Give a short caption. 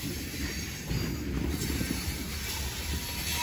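Northwestern Pacific freight train of covered hopper cars rolling past, its wheels rumbling with brief high-pitched squeals.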